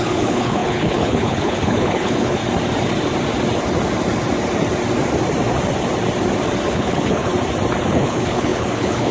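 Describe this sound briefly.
Steady, unbroken engine hum with a hiss of noise over it and no change in pitch or level.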